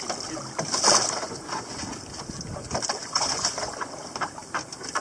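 Water lapping and splashing against the hull and bamboo outrigger of a small drifting boat, with irregular slaps and a steady hiss of wind and sea.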